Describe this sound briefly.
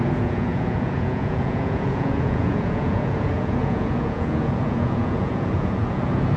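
Rubber-tyred Montréal Metro Azur (MPM-10) train running between stations, heard from inside the car: a loud, steady rumble of tyres and running gear with faint steady tones in it.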